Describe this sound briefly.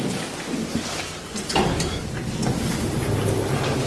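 Thyssen traction elevator's doors and car: a series of knocks, clicks and a door sliding.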